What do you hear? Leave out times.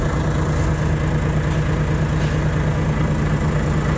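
Volvo FH500 truck's diesel engine idling steadily with a low hum.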